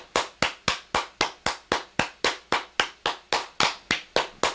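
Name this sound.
clapping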